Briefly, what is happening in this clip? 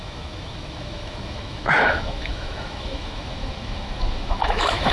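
A hooked carp splashing and thrashing in the water during the fight.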